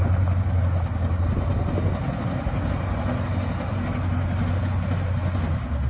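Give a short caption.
1984 International 1754 dump truck's engine running as the truck drives a loop on gravel, pulling away and coming back.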